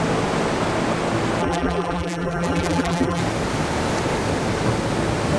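Mountain creek water rushing over a rocky cascade, a steady rush of whitewater.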